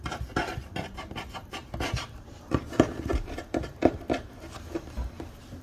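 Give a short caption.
Small scratching and clicking noises in a quiet room.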